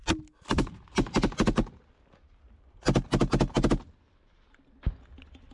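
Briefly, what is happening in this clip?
Rifle fire in rapid bursts at close range.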